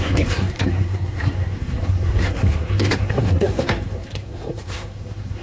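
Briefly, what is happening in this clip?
Newborn puppies squirming and crawling on a couch cushion and being handled, heard as scattered soft rustles and taps over a steady low hum.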